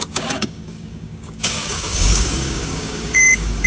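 A Mercedes C-Class being started from the cabin: a few clicks, then about two seconds in the engine cranks and catches with a low rumble and settles into a steady run. Near the end a warning chime starts beeping about twice a second.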